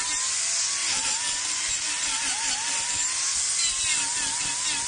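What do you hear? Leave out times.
A handheld power grinder carves wood, its pitch wavering under load.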